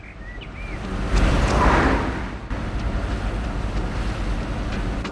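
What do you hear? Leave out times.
Birds chirping briefly.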